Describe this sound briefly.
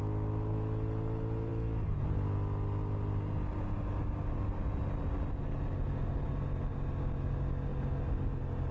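Honda RC51's V-twin engine running at road speed under a steady rush of wind.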